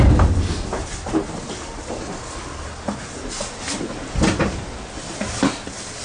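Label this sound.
train door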